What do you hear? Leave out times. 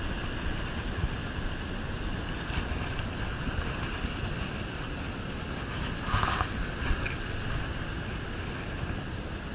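Fast-flowing shallow stream running with a steady rush.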